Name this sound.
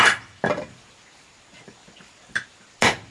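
hammer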